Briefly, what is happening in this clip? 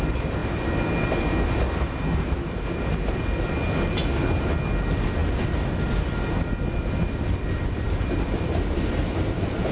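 Autorack freight cars rolling past close by: a steady rumble of steel wheels on rail, with a few sharp clicks and a thin, steady high squeal through much of it.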